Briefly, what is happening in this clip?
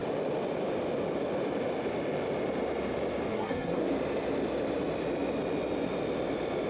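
Steady rushing rumble of a bicycle in motion in a road race, wind and tyre noise on the camera's microphone, even and unbroken.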